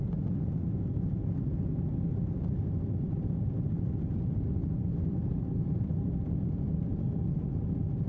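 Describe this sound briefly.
Cabin noise of a Boeing 777-200's twin jet engines at takeoff thrust as the airliner lifts off and climbs out. It is a loud, steady rush with a faint steady whine above it.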